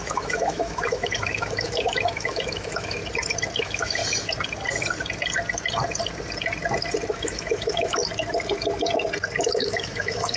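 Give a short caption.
Aquarium water trickling and bubbling.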